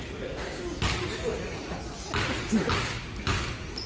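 A basketball bouncing on a gym floor: four sharp bounces, the last three about half a second apart, each ringing briefly in the large hall.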